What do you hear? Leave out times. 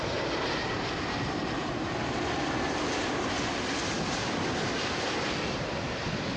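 Airbus A380's four Rolls-Royce Trent 900 turbofans on final approach.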